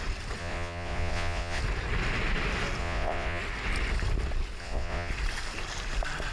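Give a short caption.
Kayak paddling through choppy swells: water splashing against the bow and paddle blades in uneven surges, with wind buffeting the microphone and now and then a sharp click or knock.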